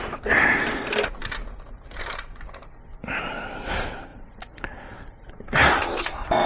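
Irregular clicking and scraping as a screwdriver and a metal opener pry at a plastic belt-retention clip on an HP Designjet printer carriage, with breathy exhales of effort between the clicks.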